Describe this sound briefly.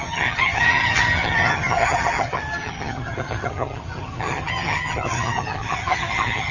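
Gamefowl roosters crowing in turn, about four long crows in all, with some clucking between them.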